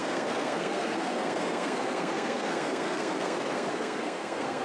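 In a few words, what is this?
water stream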